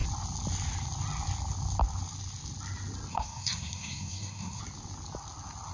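Two short, sharp clicks about a second and a half apart, over a faint steady outdoor background.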